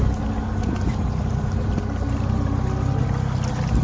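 Boat's outboard motor running steadily while trolling, a constant low drone.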